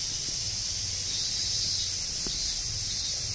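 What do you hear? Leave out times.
A dense chorus of insects singing, high-pitched and steady, pulsing in places.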